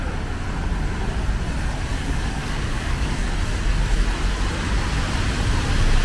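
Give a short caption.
Steady city street noise of road traffic on rain-wet streets: a continuous low rumble with a hiss over it, swelling a little as vehicles pass.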